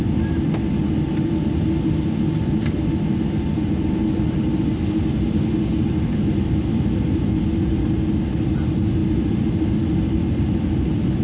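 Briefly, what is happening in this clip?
Cabin noise of a Boeing 777-300 climbing out after takeoff: the twin turbofan engines at climb power and the airflow over the fuselage make a steady low rumble with a constant hum.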